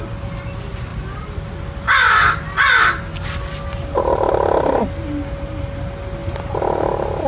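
Crow cawing twice in quick succession about one and a half seconds in, loud harsh calls, followed by two lower, softer calls about three and a half and six and a half seconds in.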